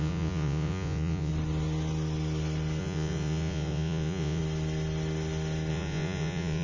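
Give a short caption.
Speedboat engine running steadily under way, one constant drone that holds the same pitch and level throughout.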